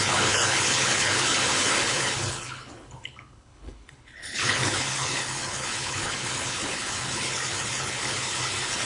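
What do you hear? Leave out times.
Water from an electric instant-heating faucet running into a stainless steel sink.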